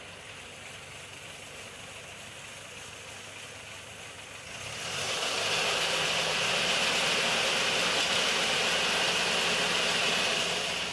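Tractor engine idling, then throttled up about four and a half seconds in to a louder steady run with a strong hiss over it, as the grain auger is brought up to working speed.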